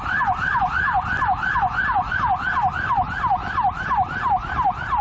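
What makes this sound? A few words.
siren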